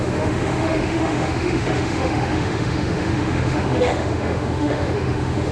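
Fire truck engine running at a steady low drone, with people talking in the background.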